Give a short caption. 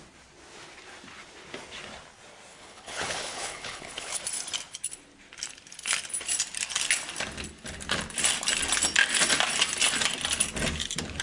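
Soft footsteps.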